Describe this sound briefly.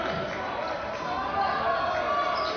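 Basketball bouncing on a hardwood gym floor under the echoing chatter of spectators and players in a large gym.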